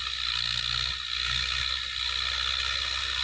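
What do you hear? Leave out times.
A few sharp clicks over near quiet.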